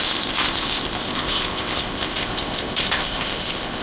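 Garlic cloves frying in hot oil in a skillet, browning: a steady sizzle with scattered sharper crackles.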